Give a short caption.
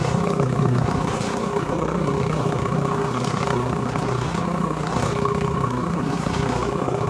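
Boat engine running at a steady speed, a constant drone with a hiss of water over it.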